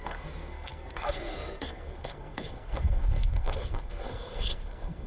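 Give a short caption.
Fast eating: chewing, with metal spoons scraping and clicking against metal platters of fried rice.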